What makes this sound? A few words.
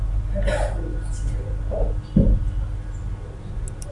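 keyboard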